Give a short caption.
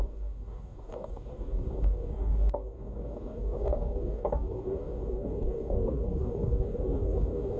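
Wind buffeting the microphone of a head-mounted camera on a moving bicycle, over steady tyre rolling noise on an asphalt path, with scattered small clicks and rattles.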